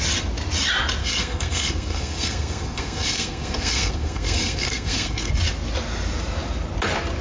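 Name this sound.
hoof rasp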